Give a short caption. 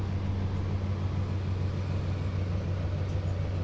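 A steady low hum.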